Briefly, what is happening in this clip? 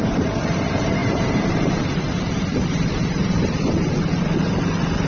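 Motorcycle engine running steadily at low road speed, with wind noise on the microphone.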